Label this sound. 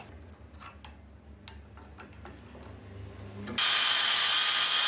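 rotary tool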